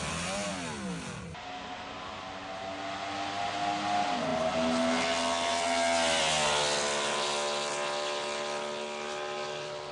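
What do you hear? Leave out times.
Moto Guzzi 500cc V8 racing engine.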